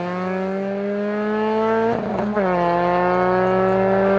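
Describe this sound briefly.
Ford Fiesta ST rally car's engine pulling away hard from a standing start, its pitch climbing steeply and breaking at each gear change. Further on the revs rise and fall repeatedly as the car brakes and accelerates along the stage.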